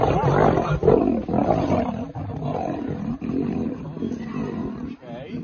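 Two male lions fighting over a mating lioness, with loud growls and roars that are strongest in the first two seconds and then carry on somewhat quieter.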